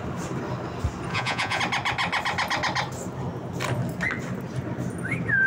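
Baby parakeets calling in a rapid harsh chatter of about eight calls a second, lasting under two seconds. Near the end comes one clear, steady whistled note, the loudest sound.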